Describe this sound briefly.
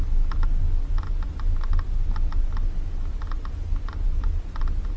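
Suzuki Jimny driving over a rough dirt road.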